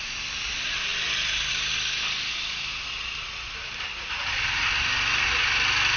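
Go-kart engine idling with a steady hiss over it; the engine sound grows louder about four seconds in.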